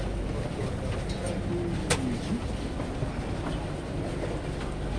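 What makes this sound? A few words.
metro train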